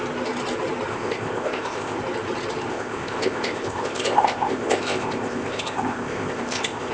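Chopped onions and mustard seeds frying gently in oil in a kadhai, a steady sizzle and hum, with a few sharp clicks of a knife cutting through a hard carrot on a plate, the clearest about four and a half and almost seven seconds in.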